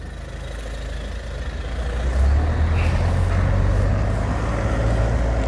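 A car driving past close by. Its engine and tyre noise build to a low rumble about two seconds in, then hold steady.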